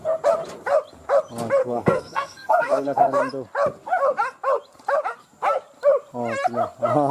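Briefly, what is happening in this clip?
Hunting dogs held back on the leash yelping and whining in a rapid, excited stream of high calls, with a few lower, longer calls among them.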